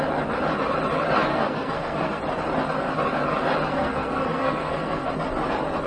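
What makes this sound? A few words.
gas torch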